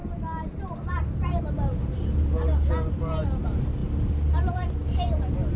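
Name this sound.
outboard motor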